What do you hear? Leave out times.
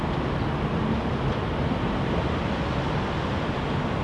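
Steady outdoor rumble of wind and city traffic, an even noise with no distinct events.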